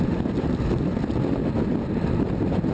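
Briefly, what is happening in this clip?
Wind rushing over a bicycle-mounted action camera's microphone while riding: a loud, steady low rumble.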